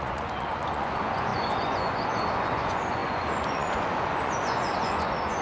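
Steady rushing of shallow river water, with small birds singing series of short, quick descending notes, loudest near the end.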